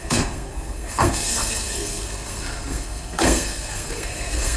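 Plastic side-panel locks of a Symphony air cooler clicking into place as they are pressed home with a tester screwdriver: three sharp clicks, the first and last the loudest.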